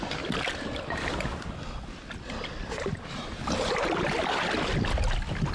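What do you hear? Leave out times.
Shallow seawater splashing and sloshing in a rock pool, stirred by a wader's legs and hands working a lobster hook.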